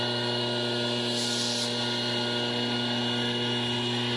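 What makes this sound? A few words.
leaf blower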